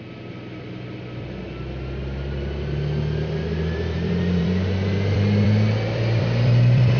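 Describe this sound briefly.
Audi RS4 B9's 2.9-litre twin-turbo V6, on its Stage 1 tune, pulling at full throttle on a chassis dyno. The engine revs rise steadily through one long run, growing louder, with a high whine climbing alongside.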